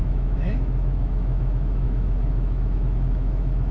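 Steady low engine drone and road noise inside a truck's cab at highway cruising speed.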